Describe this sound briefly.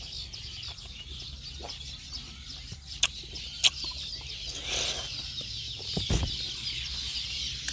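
Close-up eating sounds of liver curry and rice eaten by hand: chewing, lip smacks and sharp mouth clicks at irregular moments. Chickens cluck in the background over a steady high hiss.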